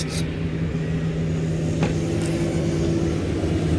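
Steady low mechanical hum, like a motor or traffic running in the background. Light metallic clicks from a drill bit being drawn out of a metal drill-bit case come just after the start, and one more about two seconds in.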